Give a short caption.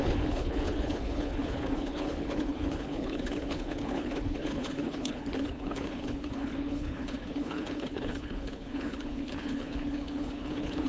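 Hardtail mountain bike rolling along a dirt trail: a continuous rumble and rattle, with a steady hum and scattered clicks.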